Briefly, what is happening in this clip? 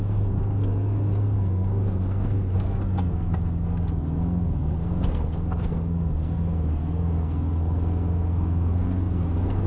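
Mitsubishi Triton ute's engine running steadily under load as it drives up a soft sand track, heard from inside the cab.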